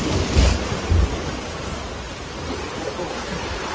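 Log flume boat running through its water trough: water rushing and splashing around the boat, with wind buffeting the microphone and a couple of low thumps in the first second or so. The splashing then settles to a steadier, quieter rush.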